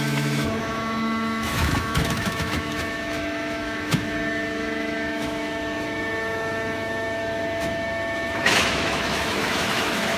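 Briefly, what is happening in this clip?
A horizontal hydraulic baler running, with a steady machine hum made of several tones.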